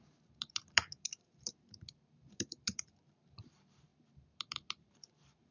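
Computer mouse clicks and keystrokes: about fifteen short, sharp clicks spread unevenly, including a quick run of four keys near the end, as a search word is typed.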